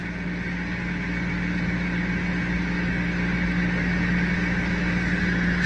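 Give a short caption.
A short burst of noise.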